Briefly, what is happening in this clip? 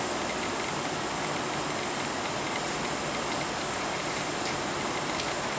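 A steady rushing hiss, even across high and low pitches, with a few faint clicks.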